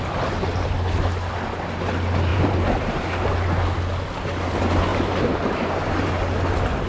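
Wind buffeting the microphone with a steady low rumble, over sea surf washing against the rocks.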